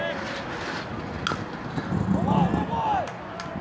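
A single sharp crack of a baseball bat meeting the pitch, about one and a half seconds in, with a brief ringing ping, followed by voices shouting from the crowd and dugout.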